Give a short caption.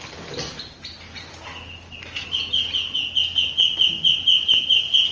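Ducklings peeping.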